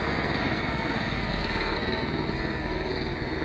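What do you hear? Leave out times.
Vehicle engine running with road noise while driving.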